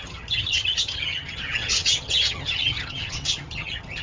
Poznan, old zoo, Australian parrots
Poznan, Poland, 4 September 2010